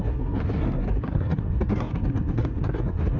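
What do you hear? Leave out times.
Strong wind buffeting the microphone: a loud, steady low rush with constant fluttering.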